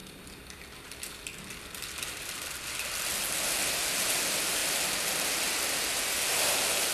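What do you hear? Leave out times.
Plastic sheeting crinkling and rustling as it is moved about, a dense crackle like rain. It thins out for a while.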